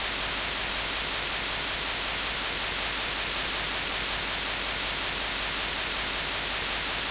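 Steady hiss of microphone static.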